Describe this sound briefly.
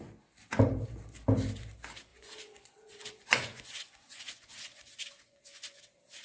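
Screwdriver working the rusty screw of a clamp band on a steel air gun barrel held in a bench vise.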